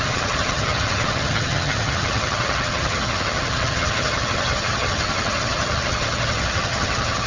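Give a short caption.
2019 Lexus ES350's 3.5-litre V6 idling steadily.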